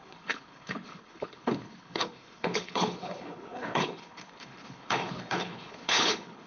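Metal spatula knocking and scraping against a large shallow steel pan as minced meat is stirred: irregular clacks and scrapes, the loudest about three and a half and six seconds in.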